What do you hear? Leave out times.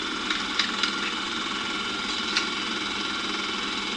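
A faint hum.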